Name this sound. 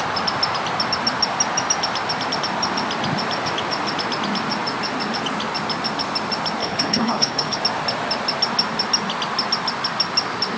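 animal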